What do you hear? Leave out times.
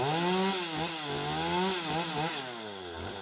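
Chainsaw cutting, its engine pitch rising and falling over and over as it is revved and loaded in the cut.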